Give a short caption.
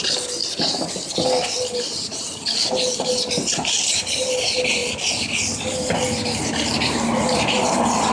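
Wet sanding of a hazy, yellowed plastic headlight lens by hand with 1000-grit sandpaper: a steady side-to-side rubbing scrape.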